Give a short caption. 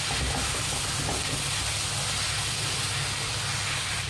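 Drumstick leaves and beaten egg sizzling steadily in a frying pan on medium flame while a wooden spatula stirs them, the egg frying until its raw smell is gone.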